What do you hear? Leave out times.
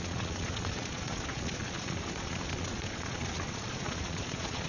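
Heavy rain mixed with small hail pelting a wooden deck and lawn: a steady, even hiss with scattered sharp ticks of hailstones striking.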